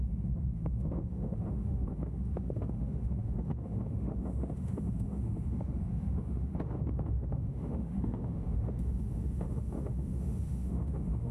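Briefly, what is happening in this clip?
Wind rushing over the microphone of a road bike riding at speed: a steady low rumble.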